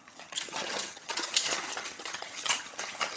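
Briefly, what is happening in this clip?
Close-miked chewing of food: a quick, irregular run of small crackling clicks from the mouth.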